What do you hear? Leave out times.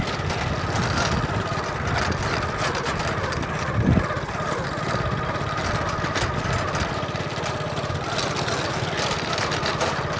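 An engine running steadily.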